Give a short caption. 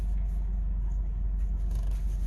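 A car driving, its engine and tyres making a steady low rumble.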